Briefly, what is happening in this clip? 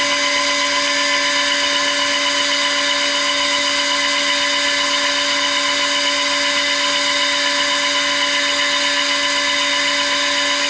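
Metal lathe running at a steady speed while its tool cuts a grade 5 titanium bar: a constant whine made of several fixed pitches that does not change.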